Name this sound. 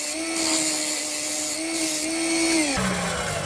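wood lathe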